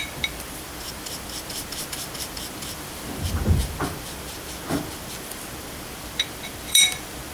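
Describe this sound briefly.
Paintbrush clinking against a white ceramic palette dish and the watercolour pans in it.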